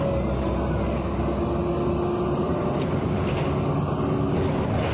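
Cabin noise of a LiAZ 5292.67 city bus under way, heard from inside: the YaMZ-53624 compressed-natural-gas engine and ZF automatic gearbox give a steady low hum with a few held tones, mixed with road noise. A single faint click comes about three seconds in.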